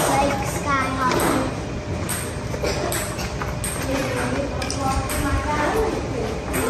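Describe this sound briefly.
Young children's voices and unintelligible chatter, with a few light knocks.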